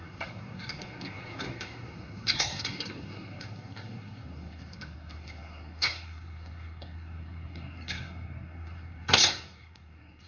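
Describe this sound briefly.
Scattered clicks, taps and knocks of metal mounting hardware and tools being handled while a front-mount intercooler is fitted behind a bumper beam.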